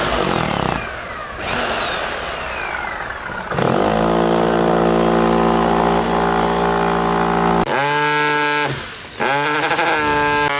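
Hand-held electric power drill working into a soft stone-block wall. It grinds at first, runs at a steady speed for about four seconds, then goes in several short bursts whose pitch sags and climbs as the trigger is eased and pressed.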